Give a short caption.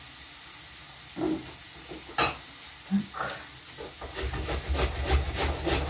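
Carrot grated by hand on a flat grater over a cutting board.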